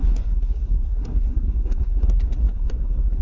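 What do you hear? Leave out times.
Steady low rumble of a Ford Raptor pickup driving at low speed along a lane, heard from inside the cab, with scattered faint ticks.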